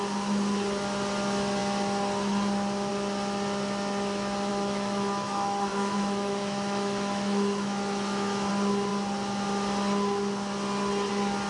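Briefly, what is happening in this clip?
CNC mill end mill cutting a pocket under flood coolant: a steady, loud pitched cutting tone over the hiss of the coolant spray.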